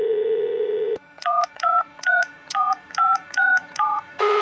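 Telephone line sounds: a steady dial tone for about a second, cut off by a click, then seven touch-tone keypad beeps in steady succession, whose tone pairs match the keys 1 through 7 in order. A short, louder buzzy tone follows near the end.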